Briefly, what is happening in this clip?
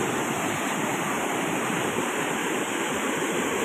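A river in flood: muddy water rushing and churning in a steady, unbroken rush.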